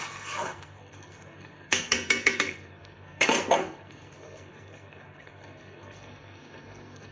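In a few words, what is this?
spatula stirring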